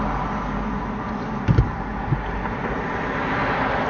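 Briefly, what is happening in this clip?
A vehicle passing outside, heard from inside a car.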